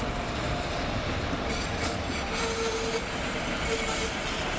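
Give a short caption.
Vintage museum tramcars running on a curved section of track: a steady heavy rumble of wheels and traction motors.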